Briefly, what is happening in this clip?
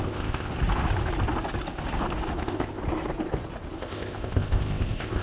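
Mountain bike riding fast down a dry dirt trail, heard from a camera on the bike: wind rushing over the microphone, tyres running over loose dirt and leaves, and steady rattling and knocking from the bike over bumps.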